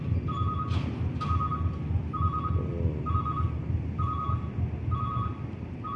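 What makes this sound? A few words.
reversing alarm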